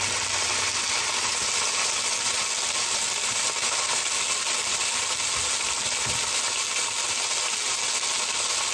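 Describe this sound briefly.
Ground beef sizzling steadily as it browns in a hot enameled Dutch oven.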